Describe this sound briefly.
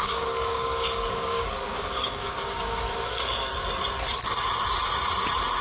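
Small electric motors of a radio-controlled dump truck whining steadily as it manoeuvres and lowers its tipper bed.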